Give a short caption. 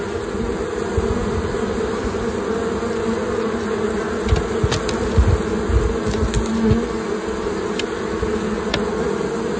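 Honey bees humming at a busy hive entrance as foragers fly in and out with pollen, a steady buzz with a few short sharp clicks.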